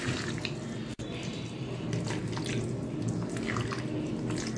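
A hand squelching raw chicken pieces through a wet curd (yogurt) and ginger-garlic marinade with fried onions, making soft, irregular wet squishes as the marinade is worked in.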